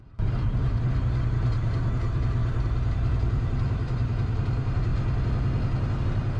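International ProStar semi truck's diesel engine pulling steadily uphill in fifth gear, heard from inside the cab as a steady low drone. It starts abruptly about half a second in.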